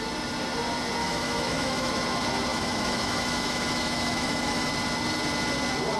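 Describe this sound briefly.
Tokyo Metro 05 series (N05) train's electrical equipment giving a steady, unchanging whine of several tones.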